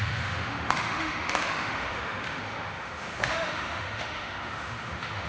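Ice hockey game play: a steady scraping hiss of skates on the ice, with sharp clacks of stick and puck about half a second in, again half a second later, and once more midway through.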